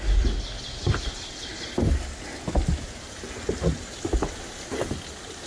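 Footsteps on wooden deck boards: a series of soft, uneven thuds at a slow walking pace.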